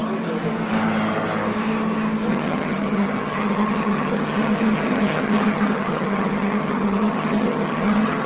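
Mercedes-Benz 190E 2.3-16 race cars lapping the circuit. Their 2.3-litre 16-valve four-cylinder engines run at high revs with a steady, even note.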